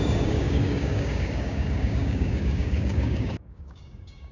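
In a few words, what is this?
diesel locomotive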